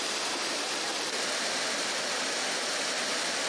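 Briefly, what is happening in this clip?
Hot spring water pouring through wooden cooling channels in a steady, dense rush of water.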